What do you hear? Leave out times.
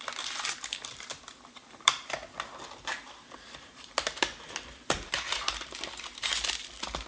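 Foil-wrapped trading-card packs and the cardboard hobby box being handled: irregular crinkling and rustling of foil wrappers with scattered light, sharp clicks.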